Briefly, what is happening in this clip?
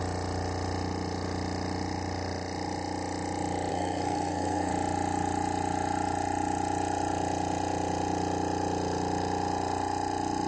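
Porsche-branded portable tyre air compressor: a few clicks.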